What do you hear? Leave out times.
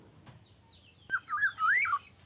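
Black-naped oriole calling.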